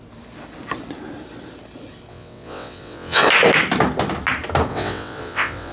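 A nine-ball break shot about three seconds in: a sharp crack of cue on cue ball into the rack, then a quick run of pool balls clacking off each other and the cushions for about two seconds as the rack scatters and balls are pocketed. Before it, only faint taps.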